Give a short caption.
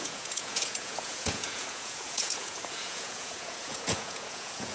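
Metal climbing gear clinking and knocking in irregular sharp clicks, with boots crunching and scraping on snow and rock as climbers scramble up a snowy gully.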